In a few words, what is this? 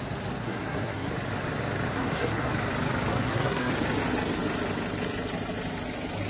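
engine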